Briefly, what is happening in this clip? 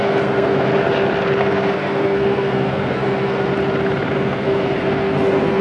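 Airbus A350-900 XWB's Rolls-Royce Trent XWB turbofan engines running at low taxi power as the airliner rolls along the taxiway.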